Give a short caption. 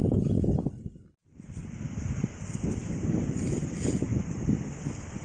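Wind buffeting the microphone outdoors.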